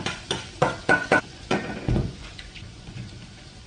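Kitchenware being handled on a countertop: a quick run of clicks and knocks in the first two seconds, two of them with a short metallic ring, then quieter handling.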